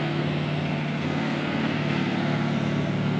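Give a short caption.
An engine running steadily at a constant speed, with an even low hum.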